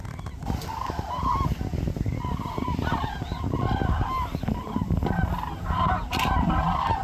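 A flock of common cranes calling in flight: many overlapping trumpeting calls that start about half a second in and come thicker toward the end.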